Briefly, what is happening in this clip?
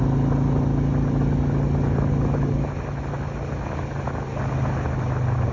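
Motorcycle engine running at road speed with wind noise, a steady low drone.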